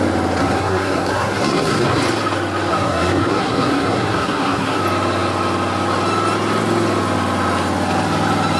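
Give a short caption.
Can-Am Maverick side-by-side's engine idling and revving up and down several times while crawling over rock ledges. There is one sharp knock late on.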